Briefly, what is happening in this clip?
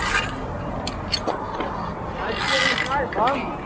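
Via ferrata lanyard carabiners clinking and scraping against the steel safety cable and iron rungs.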